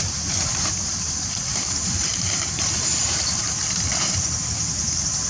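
Outdoor forest ambience: a steady high-pitched hiss of insects, with a few light rustles in dry leaf litter.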